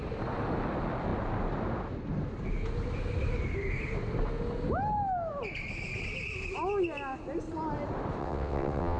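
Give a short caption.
Electric go-kart driven hard around a tight track, heard from onboard: a steady rushing noise under a motor whine that rises and falls in pitch with speed, and short tire squeals that come again and again through the corners.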